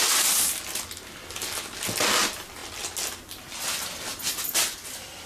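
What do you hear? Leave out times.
A Bluetooth speaker's packaging being handled and opened.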